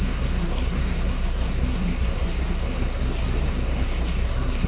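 Steady low rumble of a bus running, heard from inside the passenger cabin.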